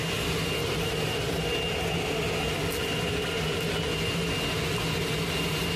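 Steady rush of water flowing over rocks into a pool, a loud even noise with a deep rumble, under a faint steady high tone.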